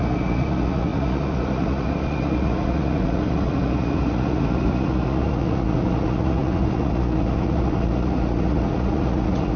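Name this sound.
bus engine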